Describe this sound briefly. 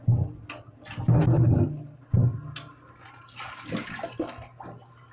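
Kitchen tap running into a stainless steel sink while sliced sweet potatoes are rinsed by hand in a plastic tub, water splashing and sloshing in the tub. Several louder splashes and knocks come and go.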